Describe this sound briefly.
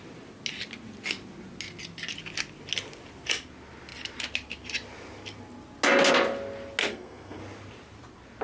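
Metal-on-metal clinks and knocks from hand tools and a hole saw arbor being handled and fitted on a metal lathe.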